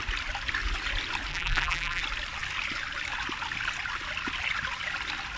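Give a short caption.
Water running steadily, like a small stream or brook.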